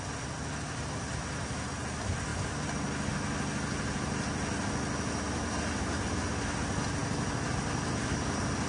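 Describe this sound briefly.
Carbureted car engine idling steadily at a slightly high idle while it is being tuned.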